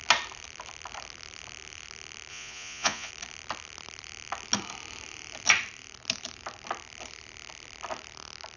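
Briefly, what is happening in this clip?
Roller drive chain of a Yamaha FZ1 clicking and clinking against the front sprocket as it is worked around the teeth by hand, in scattered, irregular clicks.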